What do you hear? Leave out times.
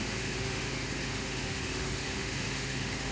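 Small gas engine of a pressure washer starting and running steadily.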